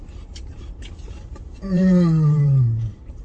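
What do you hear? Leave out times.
A person eating, with faint chewing and scattered soft clicks.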